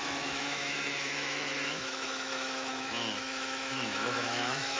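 Electric blade coffee grinder running steadily as it grinds coffee beans, its motor pitch dipping briefly a couple of times past the middle.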